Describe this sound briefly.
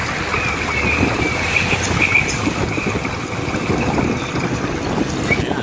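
Gulls calling.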